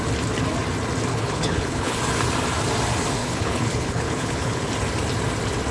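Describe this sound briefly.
Mango talkari bubbling steadily in a pot on high heat as the last of its cooking water boils off, with a few faint clicks of a metal spoon against the pot.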